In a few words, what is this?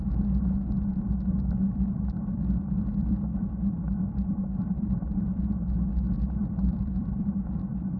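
road noise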